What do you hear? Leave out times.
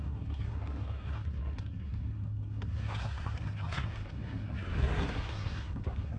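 Stream water running fast past a wooden footbridge, with a steady low hum underneath and scattered knocks and taps.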